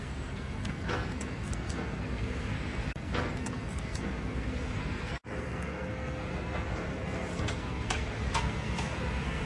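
Heavy construction machinery's diesel engine running steadily with a low rumble, with scattered knocks and clanks over it. The sound drops out briefly twice, about two and a half and five seconds in.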